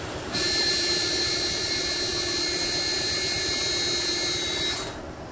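NS DE II diesel-electric trainset running with a steady hum. About half a second in, a loud hiss with high whining tones starts abruptly, then cuts off suddenly about five seconds in.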